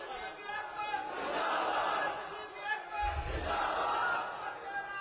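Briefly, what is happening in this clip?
A crowd of listeners shouting together, in about four swells that rise and fade.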